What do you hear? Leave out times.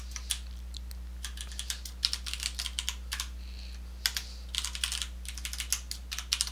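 Typing on a computer keyboard.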